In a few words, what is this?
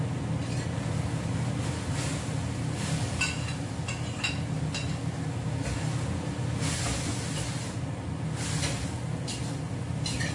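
stir-frying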